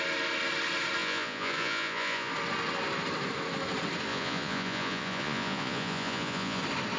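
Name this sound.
steam locomotive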